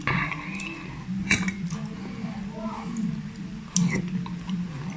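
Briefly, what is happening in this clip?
A man eating bean soup with a metal spoon from a glass bowl: quiet chewing, broken by a few sharp clinks of the spoon against the bowl.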